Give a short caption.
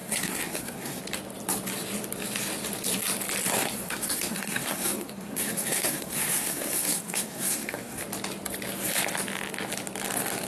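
Irregular crinkling and crackling in uneven flurries as baked starch chunks and their plastic packaging are handled and mixed together.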